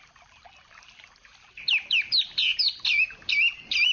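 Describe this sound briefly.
Small songbird singing.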